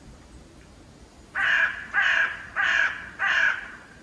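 A crow cawing four times in a row, starting about one and a half seconds in, the caws about two thirds of a second apart.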